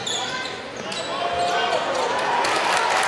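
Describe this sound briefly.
A basketball bouncing on a hardwood gym floor among many overlapping crowd voices and shouts.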